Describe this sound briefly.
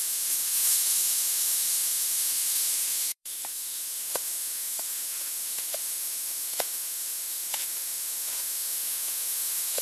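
Grubs sizzling in a metal wok over a wood fire, stirred with a wooden spatula.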